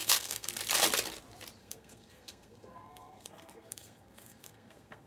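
Foil trading-card pack wrapper crinkling and tearing open, loudest in about the first second. Then quieter rustling and light clicks as the stack of cards is handled.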